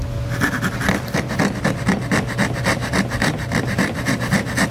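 Coping saw cutting by hand through painted wooden chair rail molding, coping the end along its profile line. The strokes come quick and even, about five a second.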